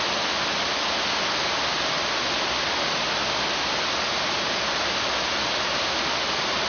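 Steady hiss of background noise, unchanging throughout, with no speech.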